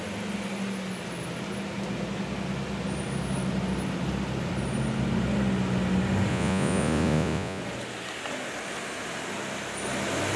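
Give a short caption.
A queue of Ferraris idling and rolling slowly past at low revs: a steady low engine note with a few short rising revs.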